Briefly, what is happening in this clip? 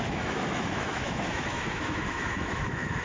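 Southern Class 377 electric multiple unit passing at speed.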